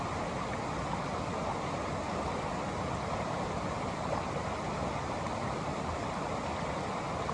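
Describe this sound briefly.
River water rushing steadily over a waterfall, an even, unbroken roar of flowing and falling water.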